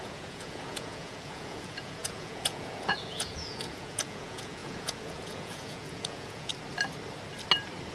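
Wooden chopsticks tapping and clinking against ceramic bowls in a dozen or so separate sharp clicks, some with a short ring, over a steady hiss.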